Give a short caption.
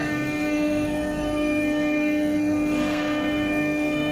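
A CNC router's 9 kW air-cooled HQD ATC spindle running with a steady whine as it mills grooves into an MDF board.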